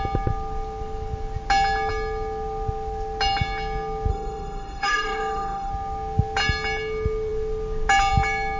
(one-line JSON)
{"date": "2008-06-13 18:53:00", "description": "midnight bells from church in Rabstejn nad Strelou, czech: kostelni zvon na Rabstejne odbiji pulnoc -----June 2008", "latitude": "50.04", "longitude": "13.29", "altitude": "469", "timezone": "Europe/Prague"}